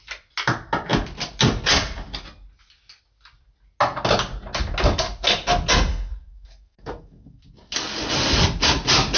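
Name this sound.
cordless driver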